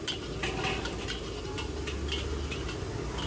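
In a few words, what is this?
pans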